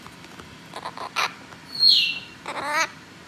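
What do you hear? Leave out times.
Blue-crowned conure squawking in short bursts.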